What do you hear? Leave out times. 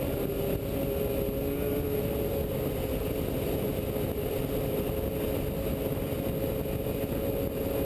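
Yamaha snowmobile engine running at a steady cruising pace.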